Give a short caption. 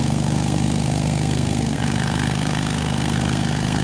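Power drill spinning a RedMax backpack blower engine over by its flywheel nut, with the recoil removed, to check for spark.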